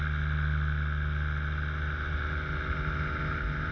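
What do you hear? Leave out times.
Paramotor's Radne Raket 120 two-stroke engine and propeller running steadily in flight.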